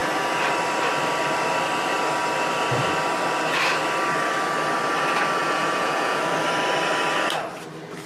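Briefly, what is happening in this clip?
Handheld electric heat gun running steadily, a whine over the rush of hot air, as it shrinks heat-shrink tubing over a soldered wire splice.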